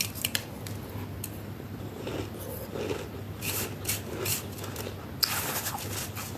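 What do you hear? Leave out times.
Close-miked biting and chewing of flaky freezer frost: irregular crisp crunches and crackles.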